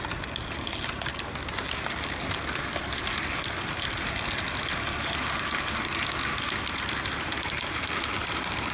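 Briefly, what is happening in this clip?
HO scale model train rolling past on metal track, its wheels clicking over rail joints and turnouts.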